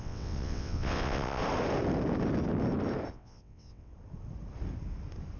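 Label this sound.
wind noise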